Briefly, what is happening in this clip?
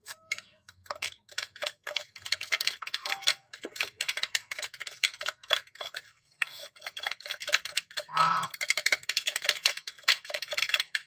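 A metal spoon scraping and tapping inside a small plastic cup, scraping out its contents.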